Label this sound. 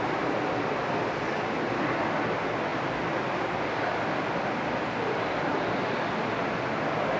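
background noise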